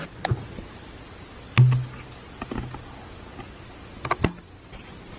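Handling noise from a handheld compact camera being turned around: scattered light clicks and taps. The loudest is one sharp click about four seconds in, and a short low hum comes about one and a half seconds in.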